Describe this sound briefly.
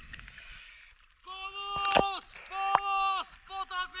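Scuba diver breathing underwater: loud surges of low rumbling exhaust bubbles from the regulator.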